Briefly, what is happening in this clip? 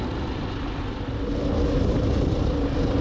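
Motorcycle engine running at a steady cruise on a gravel track.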